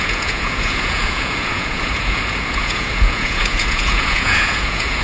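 Steady wash of wind and water noise aboard a sailing Hobie catamaran, with a low rumble and a brief low bump a little past halfway.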